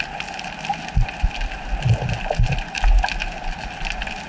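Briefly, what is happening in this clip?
Underwater sound of water moving around the camera in a rough sea.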